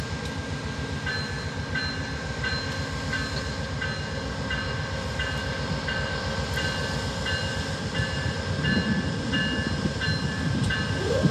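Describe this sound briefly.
GE P42DC diesel locomotive's V16 engine working hard as it pulls a passenger train away from a station, growing louder as it draws near and passes close by. A high, evenly repeating ring sounds above the engine throughout.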